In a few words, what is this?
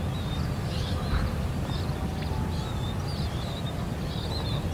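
locomotive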